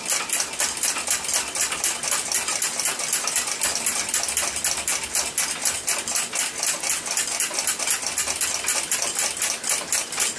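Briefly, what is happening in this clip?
Soviet submarine ship's clock movement ticking rapidly and evenly, its lever escapement beating with the freshly cleaned and oiled movement running.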